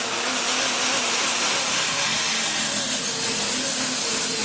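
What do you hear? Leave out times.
Air-powered orbital sander running steadily at full speed, its pad grinding layers of paint and primer off a car's steel front panel. It makes a loud, even whirring hiss with no let-up.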